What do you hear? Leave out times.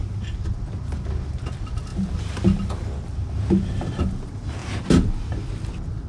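Scattered metallic clinks and knocks of hand tools and head bolts being handled and set into a Duramax diesel cylinder head.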